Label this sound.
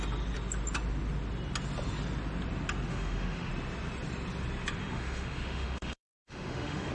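hand tool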